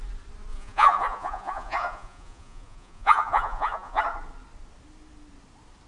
La Barriada B, La Cuesta, Santa Cruz de Tenerife, Spanien - perros pequeños
Little dogs doing their protecting dialog.